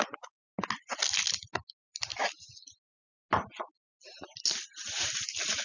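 Candy packaging being handled: several sharp clicks and knocks, short rustles, and a longer crinkling rustle that starts with a loud click about four and a half seconds in.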